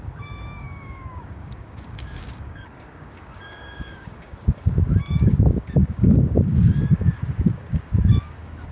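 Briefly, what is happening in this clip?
Short bird calls, many in a row and some gliding in pitch, over a faint steady rush.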